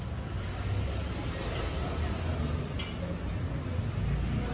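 Steady low rumble of street traffic, with a couple of faint clicks.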